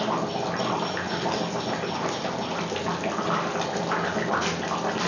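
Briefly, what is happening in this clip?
Chicken curry gravy simmering in a wok, with a steady bubbling hiss and small ticks and plops as fried potatoes are set into the liquid by hand.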